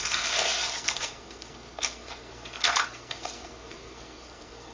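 A paper packet of cherry Jell-O powder being torn open and crinkled for about a second, then two short, sharper crinkles as it is handled and emptied.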